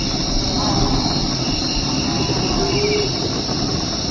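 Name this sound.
insect chorus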